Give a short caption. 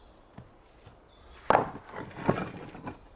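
Loose pieces dropped into a wheelbarrow.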